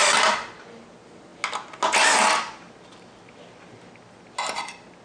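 DeWalt cordless drill/driver run in short bursts to back out case screws: three bursts under a second each, the last one quieter.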